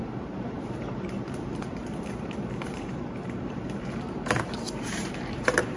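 Steady room hum, with a light knock about four seconds in and a quick double knock near the end as a cardboard nuggets box and a paper cup are moved on a tabletop.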